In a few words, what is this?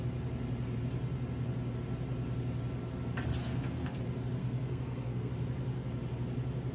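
machine hum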